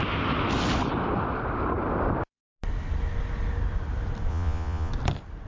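Whitewater rushing and splashing around a kayak running river rapids. After a brief cut to silence comes a low rumble, with one sharp click near the end.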